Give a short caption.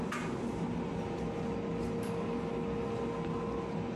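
Veterinary dental machine running while a cat's teeth are scaled.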